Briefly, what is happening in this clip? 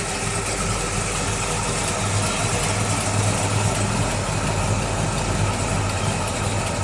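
1963 Ford F-Series pickup's V8 engine running.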